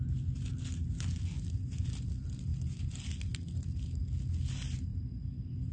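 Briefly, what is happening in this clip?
Irregular rustling and crackling of dry forest litter and undergrowth, over a steady low rumble.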